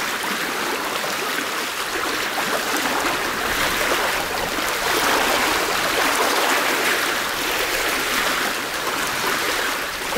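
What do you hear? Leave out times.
Sea water lapping and washing around the pier's pilings.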